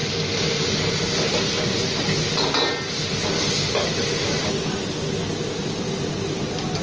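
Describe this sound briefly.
Stir-frying in a wok over a high gas flame: food sizzling while a metal ladle scrapes and clanks against the wok now and then, over a steady rushing noise from the burner.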